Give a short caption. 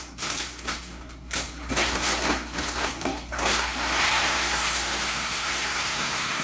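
Light clicks and knocks of a utensil against a frying pan.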